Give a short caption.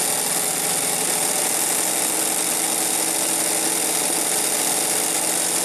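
Industrial zig-zag sewing machine (a 20U) running fast, stitching free-motion embroidery on fabric stretched in a hoop.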